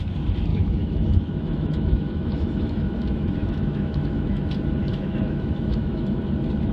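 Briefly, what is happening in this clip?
Cabin noise of a Boeing 737-700 taxiing.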